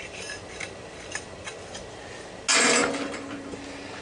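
A few light metal clinks, then about two and a half seconds in a single loud metallic clang that rings on for about a second as a piece of scrap metal is thrown down.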